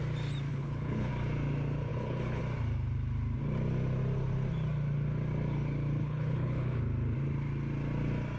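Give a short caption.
ATV engine running under way at a steady pace, dipping briefly now and then as the throttle eases and picks up again.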